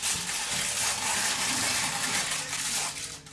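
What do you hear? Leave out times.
Baking parchment crinkling and rustling as it is trimmed with scissors.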